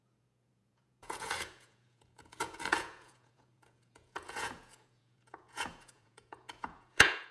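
A kitchen knife chopping down through stacked double-stuffed Oreo cookies on a wooden chopping board: about five separate crunchy chops, each a brief crackling crunch. The last is the loudest and starts with a sharp knock.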